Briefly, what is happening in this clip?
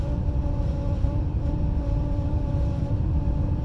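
Inside the cab of a 2019 Honda Ridgeline at highway speed.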